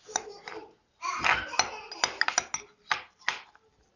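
A metal spoon clinking repeatedly against a small glass jar while it scrapes and scoops through a 25% ethylene glycol antifreeze mix that has frozen to slush rather than hard ice.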